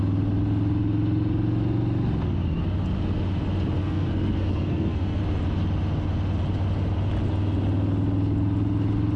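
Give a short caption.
Motorcycle engine running under way on the highway.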